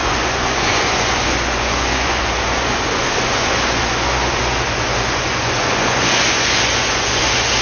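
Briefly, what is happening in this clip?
Kia SKT-21LM CNC turning center running, a steady low machine hum with a whirring noise over it, amid the general din of shop machinery.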